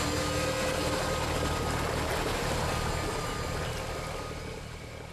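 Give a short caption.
FPV drone's motors and propellers whirring steadily, fading out gradually to near silence.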